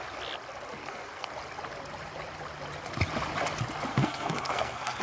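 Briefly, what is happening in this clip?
Shallow river running over stones, a steady rush of water.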